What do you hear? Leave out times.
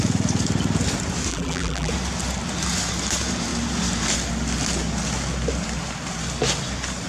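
Outdoor ambience.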